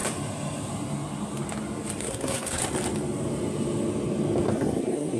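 Scattered clicks and rustles of a handheld phone being moved about, bunched together about two to three seconds in, over a steady low machine hum.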